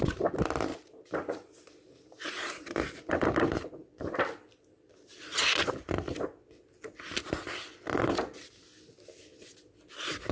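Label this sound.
book pages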